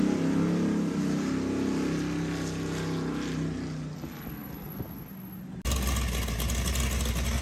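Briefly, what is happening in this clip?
Classic Mopar car engines and exhausts on the road.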